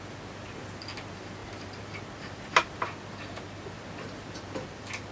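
A few small clicks and taps from handling a small RF amplifier board with metal coaxial connectors, the sharpest about two and a half seconds in with a smaller one just after, over a faint steady hum.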